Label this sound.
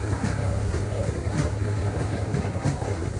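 vehicle engine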